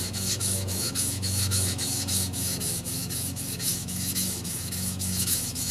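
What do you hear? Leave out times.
Tojiro Shirogami (white steel No. 2) petty knife blade scraped back and forth flat on a wet Shapton Pro whetstone in a steady run of quick rasping strokes, thinning the grind behind the edge.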